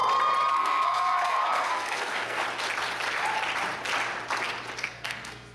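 Audience applauding, with a few cheers as it breaks out. The applause starts suddenly, then thins into scattered claps and fades by the end.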